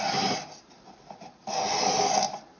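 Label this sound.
blade scraping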